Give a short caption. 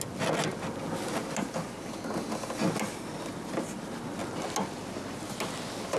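Sharp irregular clicks and taps of a new emblem's clips being pressed against the front panel of a Fiat 500, about ten in all.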